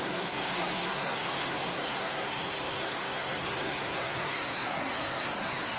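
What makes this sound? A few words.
noise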